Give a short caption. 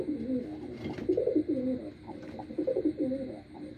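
Domestic white pigeons cooing.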